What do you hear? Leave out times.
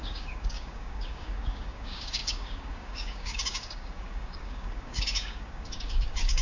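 Birds chirping with many short, separate high calls over a low rumble.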